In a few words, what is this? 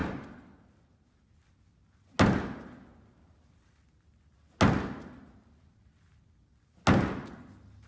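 ball impact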